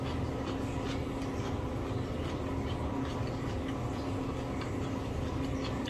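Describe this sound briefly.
A person chewing a mouthful of food, with a few faint mouth and crunch clicks.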